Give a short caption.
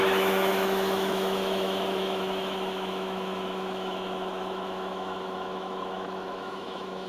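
Jet ski engines running on open water.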